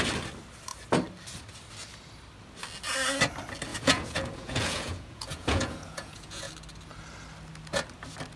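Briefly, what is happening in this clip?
Irregular scrapes, creaks and knocks of a thin steel tin can being pressed and worked by gloved hands, as bolts are forced through slits cut in its wall.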